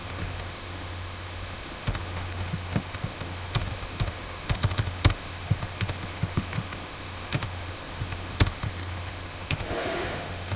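Computer keyboard typing: irregular key clicks starting about two seconds in, over a steady low hum.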